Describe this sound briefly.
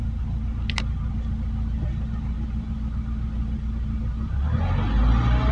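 Renault 1.4 petrol engine running on freshly changed spark plugs, heard from inside the car: a steady idle with a few sharp clicks.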